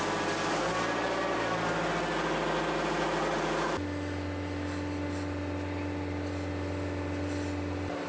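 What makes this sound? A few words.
fire hose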